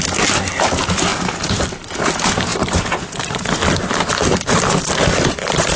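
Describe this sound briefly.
Paper padded mailing bag being torn open and crumpled by hand, a dense crackly rustling.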